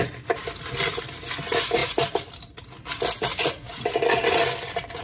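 Wet LEGO bricks clattering into the plastic basket of a salad spinner, a dense run of small plastic knocks and rattles. There is a short pause about two and a half seconds in, and the sound stops just before the end.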